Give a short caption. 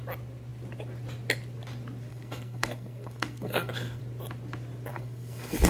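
Person chewing something very sour close to the microphone: wet mouth clicks and smacks over a steady low hum.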